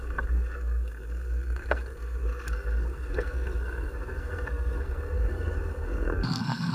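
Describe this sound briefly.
Wind and road noise picked up by a camera on a bicycle riding along a concrete sidewalk: a low rumble with a few light knocks.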